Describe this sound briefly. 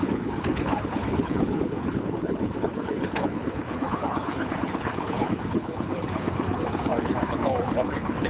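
Tractor engine running steadily with rapid, even pulses as it pulls a passenger trailer, with a few sharp knocks from the trailer jolting over the bumpy dirt road.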